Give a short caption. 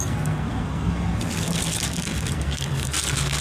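Tools being handled in a soft fabric tool bag.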